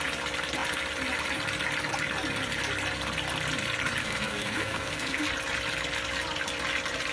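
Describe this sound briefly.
A stream of water pouring from a pipe into a koi pond, a steady splashing rush, with a faint steady hum underneath.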